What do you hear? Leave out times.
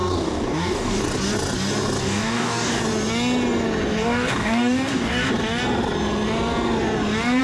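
Snowmobile engine running, its pitch rising and falling over and over as the throttle is worked.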